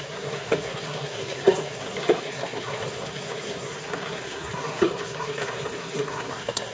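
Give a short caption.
Water pouring in a steady stream into a freezer box's embossed metal inner cabinet, splashing against the liner and pooling, as the cabinet is filled for a leak test.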